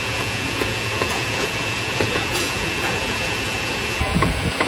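Steady machine-like noise with a faint high whine running through it, and a few short knocks and clatters about four seconds in.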